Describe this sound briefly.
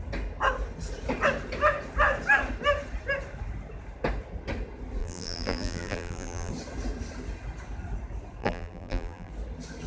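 Passenger train arriving at a station platform and slowing.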